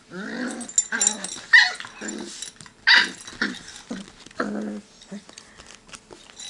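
Beagle puppy and adult beagle play-fighting: a string of short growls and yips, with two loud, sharp barks about one and a half and two and a half seconds in, then only faint scuffling for the last couple of seconds.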